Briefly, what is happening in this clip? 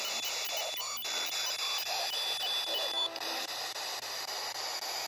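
P-SB11 dual-sweep ghost box scanning the radio bands: steady static chopped into rapid, even steps, with brief scraps of broadcast sound flicking past.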